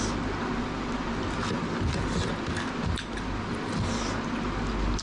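Close-miked chewing, with scattered wet mouth clicks and lip smacks, over a steady background hum.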